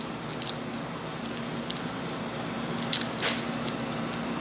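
Shell being peeled off a large raw prawn by hand: scattered small clicks and crackles as the shell segments snap and pull away from the flesh, over a steady low hum.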